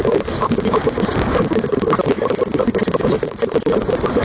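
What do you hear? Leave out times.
Steady engine and road rumble of a car being driven, heard from inside the cabin.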